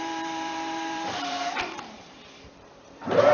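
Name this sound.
forklift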